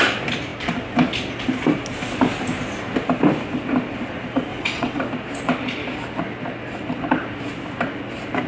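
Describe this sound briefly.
Irregular clicks, taps and knocks of hard plastic parts being handled while a battery-powered ride-on toy car is assembled.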